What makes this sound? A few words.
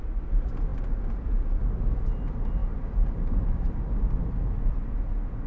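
insects, car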